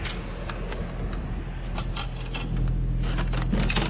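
Fishing rods knocking and clattering against a metal wire rack in a pickup truck bed as they are laid in: a run of sharp clicks and rattles that come thicker in the second half. Under it, a steady low hum of the truck's engine idling.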